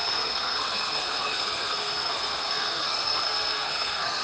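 Y-IKING wall chaser (wall grooving machine) running and cutting a groove into a wall: a steady high whine over an even grinding noise.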